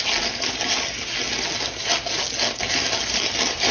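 Plastic food packaging crinkling and rustling as it is handled, with a sharp click near the end.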